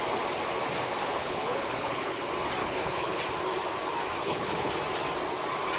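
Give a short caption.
Wanlong LXM-20 automatic stone line polisher running, its row of spinning polishing heads grinding a dark granite slab as it feeds through: a steady mechanical grinding noise with a constant high hum.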